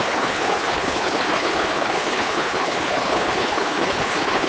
得子口溪, 大忠村, Jiaoxi Township - stream
Waterfalls and stream
Zoom H2n MS+ XY